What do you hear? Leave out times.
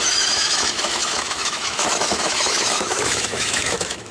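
Small electric RC 4x4 truck's motor and gearbox whining as it drives over a concrete sidewalk, picked up by a camera riding on its roof, with rattle from the rough surface.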